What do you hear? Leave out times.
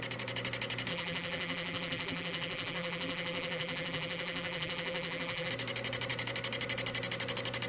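Milling machine running with a carbide boring bar in a boring head cutting a radius into a bronze bar.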